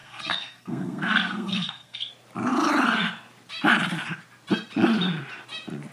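Poodles play-fighting, growling in a string of short growls that rise and fall in pitch, broken by brief pauses.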